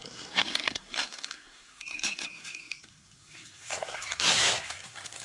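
Fishing line hauled by hand out of an ice hole, with scattered wet, slushy rustling and sloshing of water in the hole, then a larger splash about four seconds in as a perch comes out onto the ice.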